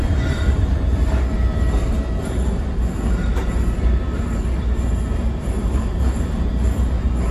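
A CTA Blue Line rapid-transit car running along the track, heard from inside the car. There is a steady, loud rumble of wheels and running gear, with faint high whining tones over it.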